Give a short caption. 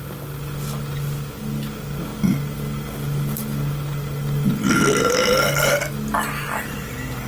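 A man's voice.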